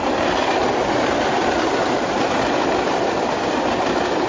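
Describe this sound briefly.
New York City subway train passing at speed on a middle track, its wheels clattering over the rails.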